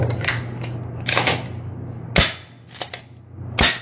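A Glock pistol being handled: a series of sharp mechanical clicks and clacks from its parts being worked, the two loudest about two and a half seconds in and near the end.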